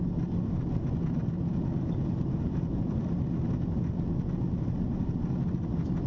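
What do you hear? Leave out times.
Steady low roar inside the cabin of a Boeing 777-300ER descending, made by its GE90-115B turbofan engines and the airflow over the fuselage.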